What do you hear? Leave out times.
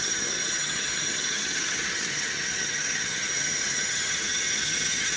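N-scale sound-equipped model of a Union Pacific GTEL gas turbine-electric locomotive running, its onboard sound decoder playing a steady jet-like turbine rush through the model's small speaker.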